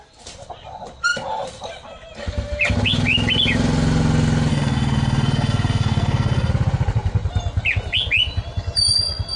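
A small motorbike engine comes in about two and a half seconds in, running as the bike pulls away, then fades as it rides off near the end. Short clusters of bird chirps sound twice over it.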